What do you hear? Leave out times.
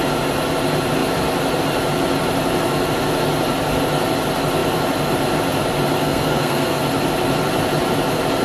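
Milling machine spindle running with a steady motor hum.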